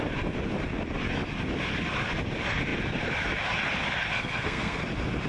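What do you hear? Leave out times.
Twin jet engines of an Austrian Airlines narrow-body airliner running at taxi power as it moves and turns on the runway: a steady rushing hiss with a whine that grows stronger as an engine swings toward the listener.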